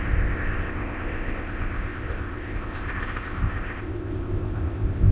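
A steady machine hum at one constant pitch under an even fan-like hiss, with the hiss a little brighter for about a second near the middle.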